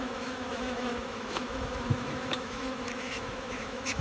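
Honeybees buzzing around an opened hive: a faint, steady hum, with a few soft ticks.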